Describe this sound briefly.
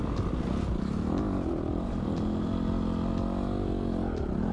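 Honda CRF250RX dirt bike's single-cylinder four-stroke engine running under way, its note rising and falling with the throttle.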